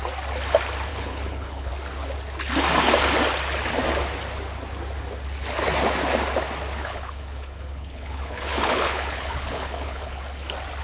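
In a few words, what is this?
sea waves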